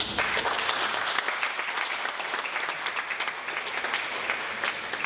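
Audience applauding: many hands clapping steadily for about five seconds.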